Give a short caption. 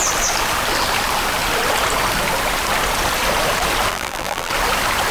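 Blackwood River flowing past, a steady rush of water; the river is running high, having risen overnight.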